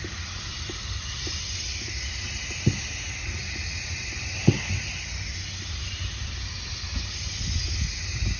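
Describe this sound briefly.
Garden hose spray nozzle jetting water onto the fins of an air conditioner's outdoor condenser coil, rinsing off coil cleaner: a steady hiss of spray.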